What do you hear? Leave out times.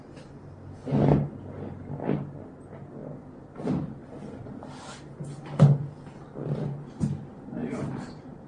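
Irregular knocks and creaks of a padded chiropractic treatment table and of hands handling the patient's body during hands-on manipulation.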